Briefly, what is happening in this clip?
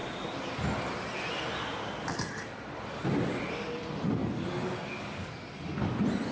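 Radio-control 2WD buggies racing on a carpet track, their electric motors whining and gliding up and down in pitch under a steady hiss of tyres. A few sharp knocks and thumps come from the cars landing jumps or hitting the track edges.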